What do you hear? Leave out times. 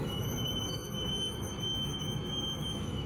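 AnsaldoBreda P2550 light rail train pulling away from the platform, its rumble slowly fading as it leaves.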